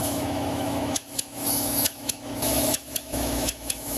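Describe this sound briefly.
Sharp metal clicks at uneven intervals, about a dozen, from a socket tool on a long extension working the flywheel bolts of an Isuzu 4HK1 diesel engine. A steady hum runs underneath.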